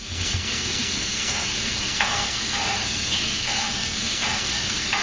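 Shrimp sizzling in olive oil in a hot frying pan as chopped garlic is scraped off a knife into it with a spoon. A steady sizzle, with short scraping strokes repeating through the second half.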